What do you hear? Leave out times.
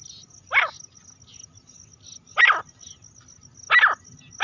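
Female grey francolin calling: a few sharp single calls.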